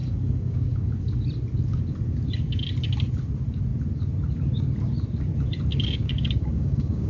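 Outdoor ambience: a steady low rumble with a few clusters of short, faint high chirps, right at the start, about two and a half seconds in and about five and a half seconds in.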